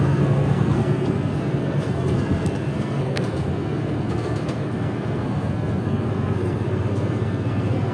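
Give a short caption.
Steady engine and road noise from inside a moving vehicle.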